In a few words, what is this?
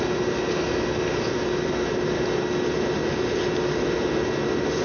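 room tone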